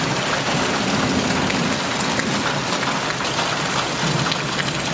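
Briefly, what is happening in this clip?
Heavy summer downpour pouring steadily onto puddles, paving and foliage, a dense hiss of rain.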